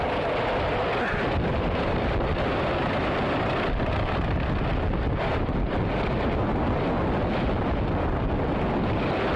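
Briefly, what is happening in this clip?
Go-kart at speed heard from on board: its engine running under a loud, steady rush of wind over the camera's microphone.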